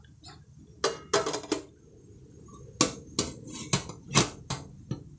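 Metal steamer pot being handled, clinking and knocking: a quick cluster of clinks about half a second in, then a string of single sharp clinks roughly every half second.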